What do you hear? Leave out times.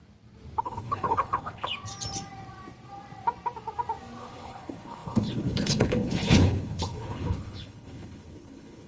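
Roosters clucking in short bursts of calls while feeding.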